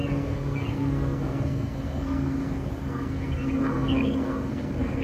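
Pilatus PC-12 NG single-engine turboprop (PT6A) climbing out after takeoff, a steady low propeller drone with a hum. Birds chirp briefly over it, mostly around the middle.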